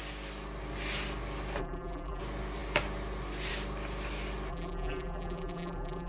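A hand mixing flour, yeast and warm water in a plastic bowl: a few soft rubbing and scraping strokes, over a steady low hum.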